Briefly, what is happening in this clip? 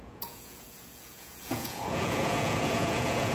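Industrial steam-pressing station in use, a Reliable steam iron on a vacuum ironing table: two long bursts of steam and suction, each starting with a click.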